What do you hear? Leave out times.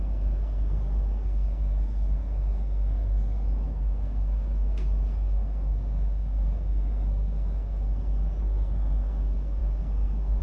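Bangkok Airport Rail Link train running, heard from inside the carriage: a steady, deep rumble with a faint steady hum over it.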